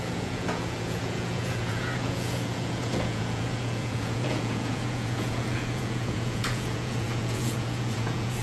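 Steady low hum, like an appliance or fan running, with a few faint clicks; the clearest click comes about two thirds of the way through.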